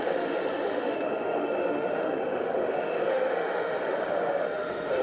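Radio-controlled construction machine running with a steady, engine-like drone and no sharp knocks.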